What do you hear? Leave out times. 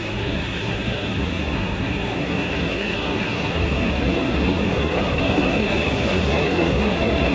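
Train running noise.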